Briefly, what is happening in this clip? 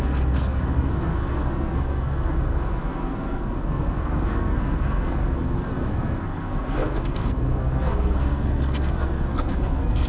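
Car driving on a highway: steady low road and engine rumble, with scattered short clicks and ticks.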